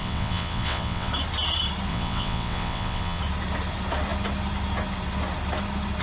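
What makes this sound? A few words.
yarder engine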